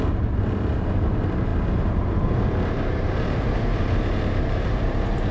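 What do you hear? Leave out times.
A Polaris Ranger side-by-side driving along a gravel trail: the engine running steadily, mixed with the noise of the tyres rolling over gravel.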